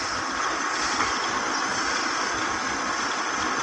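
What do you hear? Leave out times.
Wood lathe running steadily with a rattling hum, as a stick of coloured lac is held against the spinning wooden bed leg.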